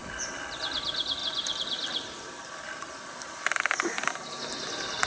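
Outdoor ambience with a high, rapid trill of a small wild creature about half a second in and again near the end, and a short burst of rapid clicks in the middle.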